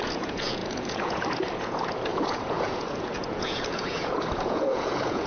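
Shallow river water running over gravel, with a few splashes from a hooked chinook salmon thrashing at the surface as it is brought to the net, the plainest about one and a half seconds in and near the end.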